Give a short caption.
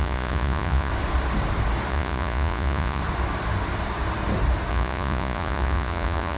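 Steady low rumble and hiss inside an Amtrak Horizon passenger car.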